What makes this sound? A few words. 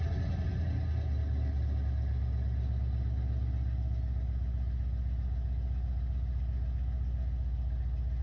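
car engine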